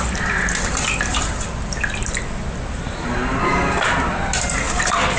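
Hands washing small puti fish in a metal bowl of water: faint swishing, splashes and drips, with a few light clicks.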